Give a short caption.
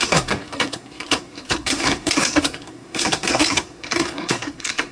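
1952 Remington Super-Riter manual typewriter being typed on: quick runs of sharp typebar strikes against the platen, in bursts broken by short pauses.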